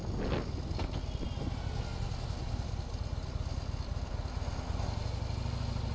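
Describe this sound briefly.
Harley-Davidson touring motorcycle's V-twin engine running at low town speed.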